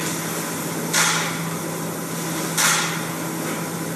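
Sharp hissing swishes, three of them about a second and a half apart, each fading quickly, over a steady low hum.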